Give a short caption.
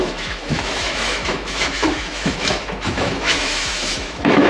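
Rigid foam packaging scraping and rubbing against a cardboard box as it is worked out.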